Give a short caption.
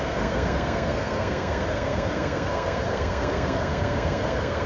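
Heavy rain falling steadily, an even hiss.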